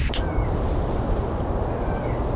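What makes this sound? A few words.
finger snap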